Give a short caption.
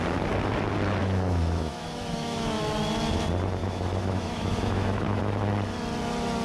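Multirotor drone's motors and propellers running, with heavy wind noise on the onboard microphone.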